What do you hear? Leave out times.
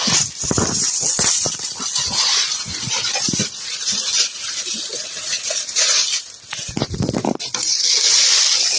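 Plastic wrapping crinkling and rustling as it is handled and pulled off, with scattered light knocks from the box.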